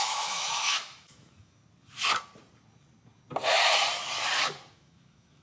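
A steel plastering knife scraping as it spreads and feathers a top coat of joint compound over plasterboard. There are three strokes: one about a second long at the start, a short one about one and a half seconds in, and another of about a second starting around three seconds in.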